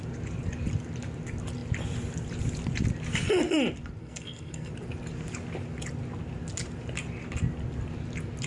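Two people chewing pieces of soft homemade gelatin gummy candy, with small wet mouth clicks and smacks. About three seconds in, one of them makes a short falling vocal 'mm' sound while chewing.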